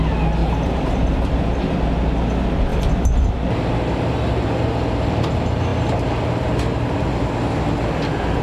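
Steady, loud mechanical rumble with a low hum, the sound of running machinery; the hum shifts in pitch and character about three seconds in.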